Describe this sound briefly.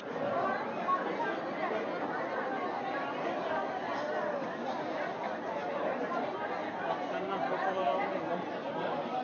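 Overlapping chatter of many people talking at once in a busy covered market hall, with no single voice standing out.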